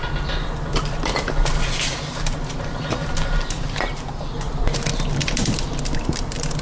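Scattered knocks and clunks of firewood and a bottle being handled at a cast-iron kazan stove, a few separate strikes over a steady low hum.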